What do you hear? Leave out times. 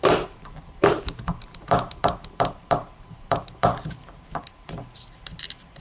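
Handling noise.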